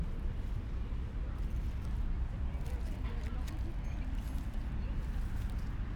Kamogawa river, Kyoto - walk, sand, stones, dry grass ...
Kyōto-shi, Kyōto-fu, Japan